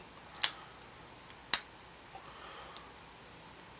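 Four short plastic clicks as a small plastic model-kit exhaust part is handled between the fingers, the loudest a little under two seconds in.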